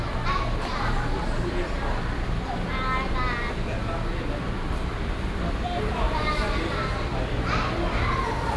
豐東黃昏市場, Fengyuan Dist., Taichung City - dusk market
Walking in the dusk market, Traffic sound, Binaural recordings, Sony PCM D100+ Soundman OKM II